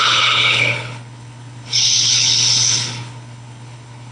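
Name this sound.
breathing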